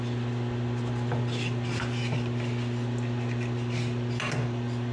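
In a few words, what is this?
drill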